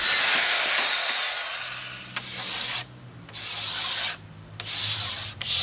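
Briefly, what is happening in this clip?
Handheld circular saw running with a steady whine.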